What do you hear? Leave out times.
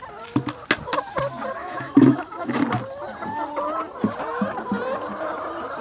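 A flock of brown laying hens clucking and calling over and over.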